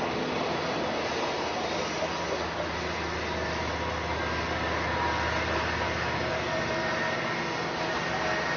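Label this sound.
machinery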